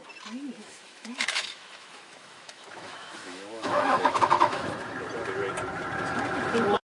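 A vehicle engine starts about halfway through and runs steadily, then the sound cuts off suddenly near the end.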